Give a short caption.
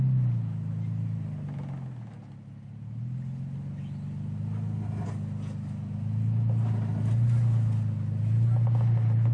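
Toyota Tacoma pickup's engine revving up and down under load as it crawls up a steep slickrock step on an open front axle.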